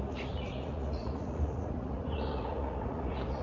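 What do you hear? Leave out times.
Songbirds chirping now and then in woodland, short high calls over a steady low background rumble.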